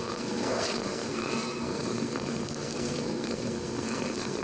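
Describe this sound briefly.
Ragdoll kitten purring steadily, close up.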